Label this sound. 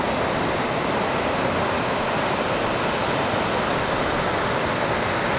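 ocean surf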